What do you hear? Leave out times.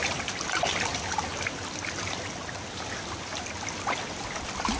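Shallow tidal river water trickling and lapping over a pebbly bank, with many small ticks and splashes.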